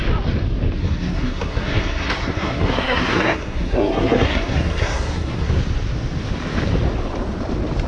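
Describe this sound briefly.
Wind rushing over the microphone of a snowboarder's camera while riding downhill.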